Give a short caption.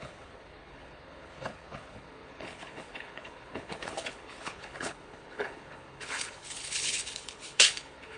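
Unpacking noises: a clear plastic blister tray and cardboard packaging being rustled and handled.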